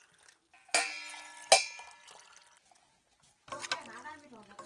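Metal kitchenware knocked together twice, about three-quarters of a second apart, each knock ringing on briefly, the second one louder. A person's voice follows near the end.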